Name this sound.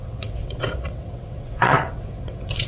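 slime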